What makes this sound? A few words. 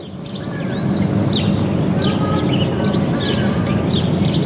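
birds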